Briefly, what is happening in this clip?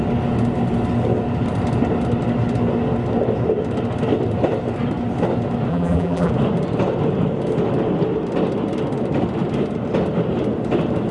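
A JR Kyushu train running at speed, heard from inside the carriage: a steady rumble of wheels on track with a constant low hum.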